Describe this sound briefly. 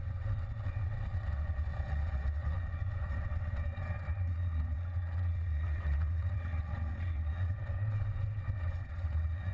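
Side-by-side UTV engine running on the move, heard from inside the open cab, its speed rising and falling repeatedly with the throttle.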